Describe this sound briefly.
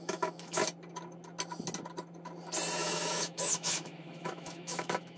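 Cordless screwdriver running in short bursts.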